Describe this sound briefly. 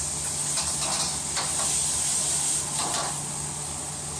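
Steady loud mechanical noise with a low hum, broken by scattered sharp knocks and clatters, which come mostly in the first two-thirds.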